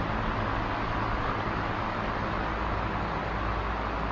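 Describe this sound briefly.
Black electric desk fan running: a steady whir of the blades with a low motor hum underneath.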